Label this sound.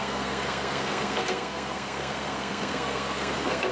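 angle grinder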